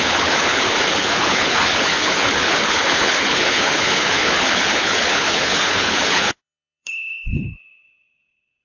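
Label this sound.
rain and hail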